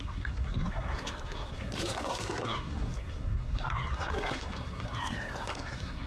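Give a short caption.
Kayak paddling: water splashing and trickling off the double-bladed paddle as the blades dip in and lift out, in an uneven rhythm of strokes over a steady low rumble.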